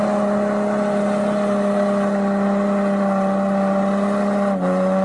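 Car engine held at high revs during a burnout, one steady pitch that dips slightly about four and a half seconds in and then cuts off suddenly near the end.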